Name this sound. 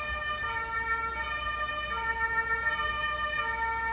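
siren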